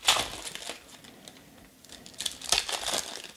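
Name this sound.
card pack wrapper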